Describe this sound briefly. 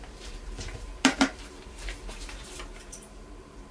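Water running into a container to make up the cleaning solution.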